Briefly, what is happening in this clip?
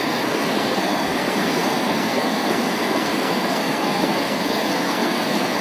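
Shallow, rocky mountain stream rushing steadily over rocks and riffles: an even, unbroken sound of running water.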